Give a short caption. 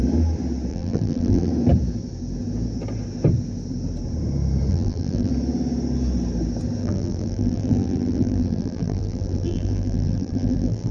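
Car engine and road rumble heard from inside the cabin while driving, low and steady.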